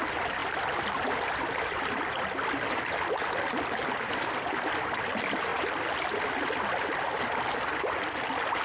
Wentbridge, West Yorkshire, UK - River Went (near Wentbridge)
The senseless babbling of the River Went, near Wentbridge. Although the river was fairly low the water was moving very quickly.
(rec. Zoom H4n)